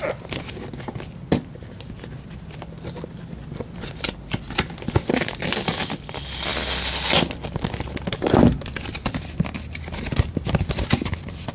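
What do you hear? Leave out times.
Unboxing of an iPhone 7 Plus retail box: plastic shrink-wrap torn and crinkled off, the cardboard box and its paper inserts handled, with scattered sharp clicks and taps from the box being opened.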